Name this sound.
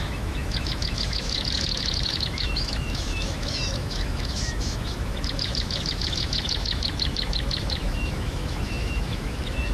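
animal calls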